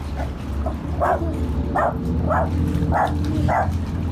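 Small Yorkshire terrier barking: about five sharp, high yaps, roughly two a second, starting about a second in, over a steady low hum.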